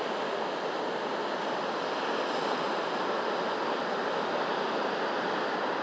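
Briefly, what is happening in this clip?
Ocean surf: waves breaking and washing into white foam, a steady rushing noise.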